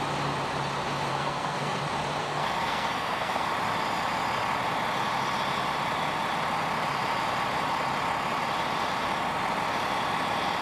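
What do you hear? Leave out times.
Idling fire engines and passing freeway traffic: a steady hum of diesel engines and road noise.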